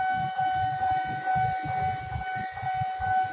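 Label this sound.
crossing alarm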